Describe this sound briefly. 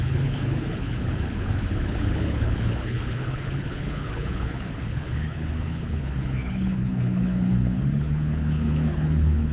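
Road traffic on the street alongside.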